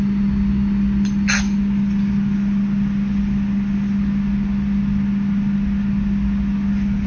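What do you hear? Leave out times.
Steady low hum.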